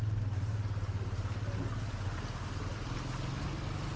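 A steady low engine-like hum that shifts slightly in pitch about three seconds in, over an even rushing hiss.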